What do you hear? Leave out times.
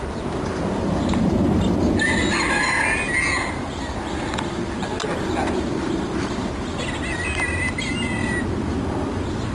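Bird calls.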